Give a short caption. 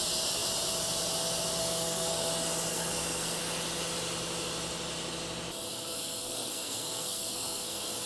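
Wide custom-built sawmill cutting through a burly Manitoba maple (box elder) log: a steady hiss of the blade in the wood, with a faint hum from the mill underneath.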